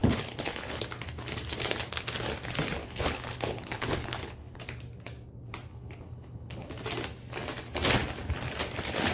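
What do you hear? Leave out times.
Plastic packaging bags crinkling and rustling in the hands as wrapped parts are unpacked.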